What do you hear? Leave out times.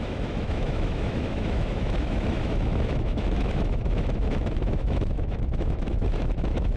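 Heavy wind buffeting on the microphone of a camera mounted outside a Porsche 944 at track speed, with the engine running underneath.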